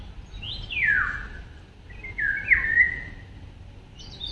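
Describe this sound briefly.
Wild songbirds singing in a pine wood.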